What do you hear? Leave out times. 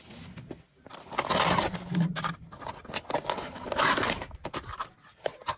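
Clear plastic bag crinkling and rustling in irregular bursts as a toy train locomotive is handled and pulled out of it.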